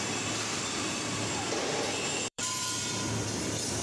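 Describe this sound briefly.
Steady din of steel rolling mill machinery.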